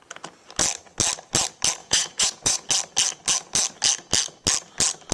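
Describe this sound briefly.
Socket ratchet wrench clicking as it runs a bolt into a racing seat's reclining mechanism. A few scattered clicks come first.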